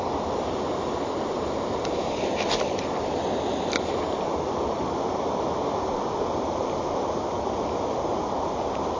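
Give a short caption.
Steady riverside rushing noise: water running over a weir and wind on the microphone.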